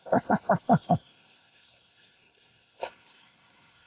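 A man gives a short laugh, five quick 'ha' pulses, over the faint steady hiss of a glassworking torch flame. A single sharp click comes about three seconds in.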